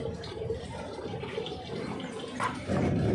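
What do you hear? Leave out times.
Running water.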